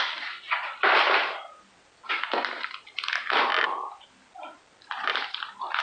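Foil wrapper of a sealed hockey trading-card pack crinkling as it is picked up and handled, together with cards shuffling, in short irregular bursts with brief pauses. There is a sharp click about three and a half seconds in.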